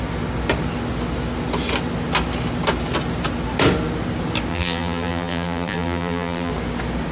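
A steady machine hum with a few scattered light clicks and knocks, the loudest a sharp knock about three and a half seconds in.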